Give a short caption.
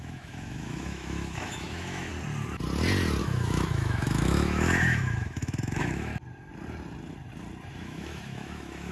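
TVS Star City 100 cc motorcycle's single-cylinder engine revving up and falling back in repeated surges as it is ridden in wheelies.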